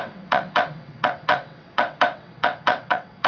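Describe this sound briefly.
Hammer striking a steel drift to drive a wheel bearing into a motorcycle cast-wheel hub.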